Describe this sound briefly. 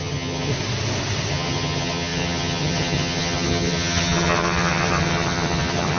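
Motor-driven grain cleaning machine running steadily, a constant machine noise with a hiss from its blower and sieves as grain runs through.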